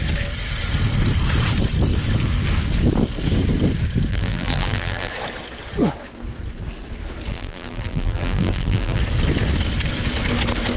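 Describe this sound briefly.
Wind rushing over a GoPro's microphone, with the rumble and rattle of a 2014 Yeti 575 mountain bike rolling over a dirt trail. It rises and falls with speed, and a few sharp knocks come from bumps.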